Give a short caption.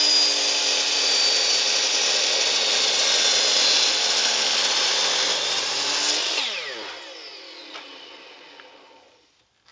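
DeWalt 12-inch miter saw with an 84-tooth blade running loud with a high, many-toned whine as it cuts into a roll of vinyl wrap.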